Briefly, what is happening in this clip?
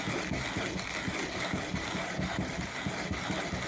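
Vintage KyM 9290 Mokka manual conical burr coffee grinder being hand-cranked about 32 turns through a 7 g dose of coffee beans, set to its finest setting with the burrs just touching. The burrs make a steady crunching, crackling sound, with a few brief breaks in the cranking.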